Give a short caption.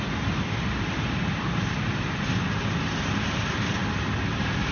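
Freight train hauled by a Rail Polska 201Eo locomotive passing close by: a steady low rumble of wheels rolling over the rails, with faint steady tones above it.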